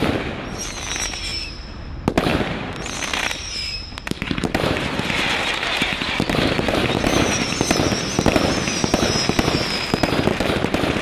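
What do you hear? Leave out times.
Napalm Category 3 combination Roman candle firing.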